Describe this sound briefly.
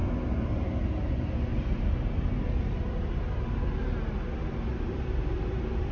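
Steady low rumble of a car's engine and tyres as it creeps along a ferry's steel car deck, heard from inside the cabin.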